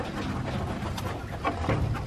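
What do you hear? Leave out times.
Doves cooing, with scattered short taps and rustles.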